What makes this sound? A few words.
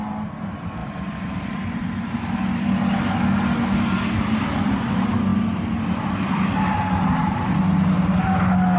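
race car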